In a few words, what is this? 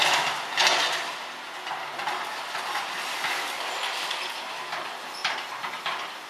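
machinery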